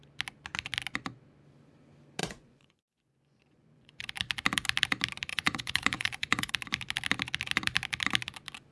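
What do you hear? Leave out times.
Fast touch-typing on a KBDFans Tofu60 2.0 60% mechanical keyboard in gasket mount with Built by Nim switches: a rapid, dense stream of key clacks with a slightly hollow sound.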